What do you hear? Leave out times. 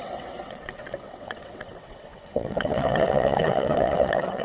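Scuba diver breathing through a regulator underwater.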